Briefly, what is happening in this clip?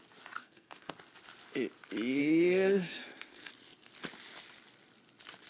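Bubble wrap and plastic packaging crinkling and rustling as it is handled and pulled apart.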